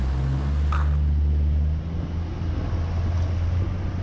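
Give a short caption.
Boat motor running under way.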